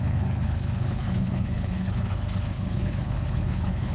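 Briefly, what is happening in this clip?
BNSF diesel locomotive passing close by with its coal train, its engine a loud steady low drone with a thin steady higher whine over it.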